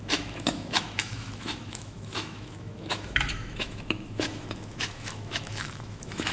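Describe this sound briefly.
Close-miked chewing of a veg burger with its bun and potato patty.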